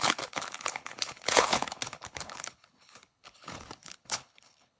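Foil wrapper of a Topps Holiday trading-card pack being torn open and crinkling, loudest about one and a half seconds in, followed by a few lighter rustles and clicks.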